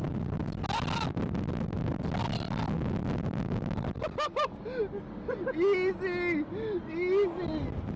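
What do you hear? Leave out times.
A steady rush of wind on the microphone and a vehicle driving off across the salt, with a couple of brief shouts.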